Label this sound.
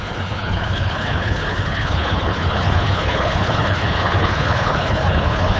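jet engine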